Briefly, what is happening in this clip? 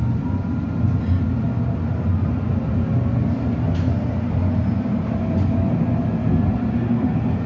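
Electric tram heard from inside, running on its rails: a steady low rumble with a faint steady whine and a few light clicks.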